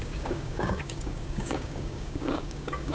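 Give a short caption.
Close-up chewing of a mouthful of raw cucumber and tomato salad.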